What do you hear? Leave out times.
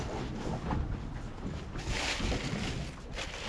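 Wind buffeting the microphone on a boat at sea.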